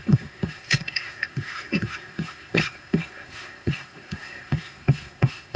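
Soft, irregular taps and clicks, a few each second, of an ink-loaded blending tool being dabbed onto glycerin-soaked cardstock on a glass craft mat.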